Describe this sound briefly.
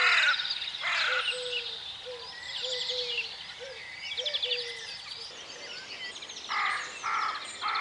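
Outdoor bird chorus: many small birds chirping and trilling.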